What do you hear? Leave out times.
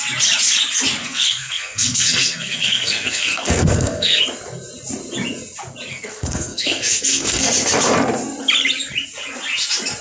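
Budgerigars in a wire cage flapping their wings and scrambling on the bars.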